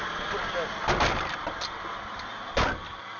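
Two loud thumps about a second and a half apart inside a stopped car, over a steady low rumble that drops away shortly after the second thump, with brief muffled voices between them.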